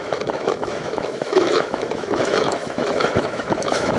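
A player moving on foot through dry scrub: crunching footsteps and rustling close to the microphone, with many scattered sharp clicks.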